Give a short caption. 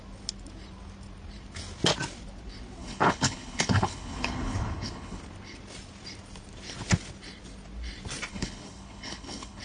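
Metal pliers clicking and tapping against a Samsung washing machine's control circuit board and a small component held in them: scattered sharp clicks, about a dozen, a few much louder than the rest.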